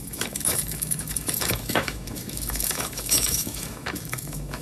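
Costume jewelry being handled: faint crinkling and rustling with scattered light clicks and clinks of metal and beads.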